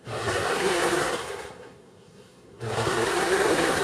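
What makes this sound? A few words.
serger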